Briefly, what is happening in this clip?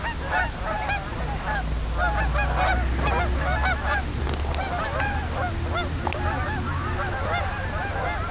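Flock of snow geese calling in flight.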